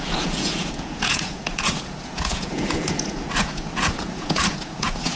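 A knife blade scraping soil off the stem base of a freshly picked aspen bolete (podosinovik), cleaning the mushroom. The sound is a quiet run of quick, irregular short scrapes.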